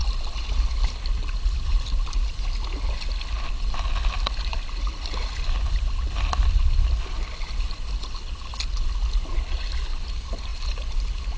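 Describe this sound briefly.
Kayak paddle strokes: the blades dipping into calm water and dripping as they lift, with small irregular splashes and trickles over a steady low rumble.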